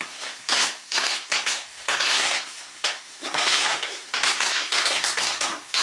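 Sheets of bubble wrap twisted and wrung by hand, bursting in a dense, irregular run of sharp pops and crackles.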